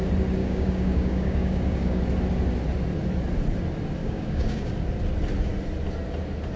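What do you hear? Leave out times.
Scania L94UB Wright Solar single-deck bus's diesel engine running under way, heard from inside the passenger saloon.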